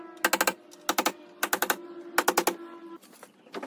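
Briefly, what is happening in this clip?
Hammer driving nails into timber trim boards on a wooden dog house gable.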